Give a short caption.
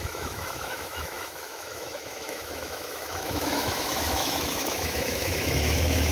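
A car drives past on wet cobblestones.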